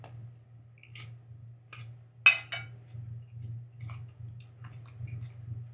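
Close-up biting and chewing of a raw green chili pod dipped in chili paste: a sharp crunch at the first bite, one loud crunch about two seconds in, and small wet crunching clicks in between. A steady low hum sits underneath.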